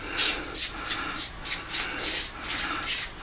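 Flashlight tail cap being unscrewed by hand, its threads rasping in a run of short scratchy strokes, about four a second.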